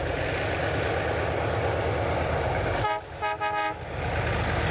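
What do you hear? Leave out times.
A pair of NSW 48 class Alco diesel-electric locomotives hauling a train of hopper wagons: the engine sound builds steadily as they approach.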